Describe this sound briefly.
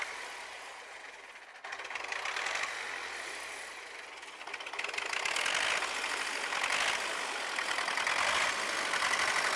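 MTZ-80 tractor's D-240 four-cylinder diesel idling, running again after its fuel injection pump was rebuilt.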